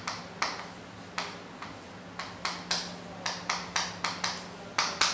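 Chalk writing on a blackboard: a string of quick, irregular taps and short scratches as strokes of a formula are written.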